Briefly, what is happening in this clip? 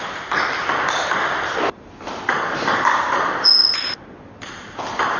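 Celluloid-style table tennis ball being hit back and forth in forehand flick drills.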